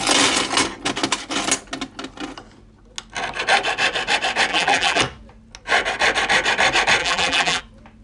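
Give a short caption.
Hand filing of a gold bangle with a needle file against a wooden bench pin.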